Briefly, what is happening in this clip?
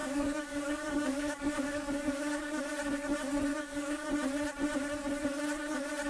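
Fly buzzing: one steady buzz that wavers slightly in pitch.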